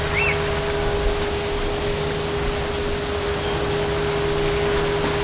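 Outdoor ambience: a steady low rumble with a constant hum running through it, and a single short bird chirp under half a second in.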